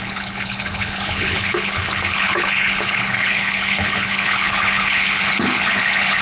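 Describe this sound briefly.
Boiled chicken pieces hitting hot oil in a frying pan.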